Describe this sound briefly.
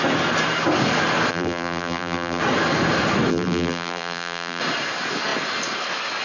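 A steam locomotive.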